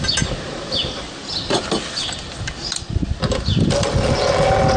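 Cordless impact driver driving a screw through a metal straightedge into a wooden bench to clamp it down. Its motor whines steadily for about two seconds near the end and finishes in a short, loud burst. Before that come a few clicks and knocks of the tool and bar being handled.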